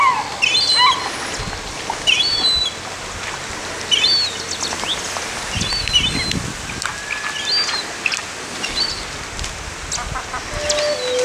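Bald eagles calling: scattered short, high chirping notes, loudest at the start and sparser after, over a steady background hiss.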